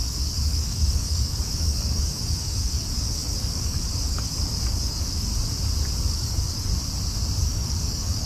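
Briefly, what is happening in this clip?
Steady high-pitched chorus of night-singing crickets over a low rumble, with a few faint ticks as a cat eats from a paper bowl.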